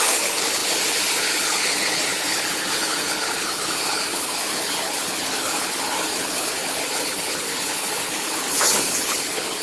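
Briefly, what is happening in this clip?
Steady hum and hiss of a CNC laser cutting machine running, with a few brief sharp knocks.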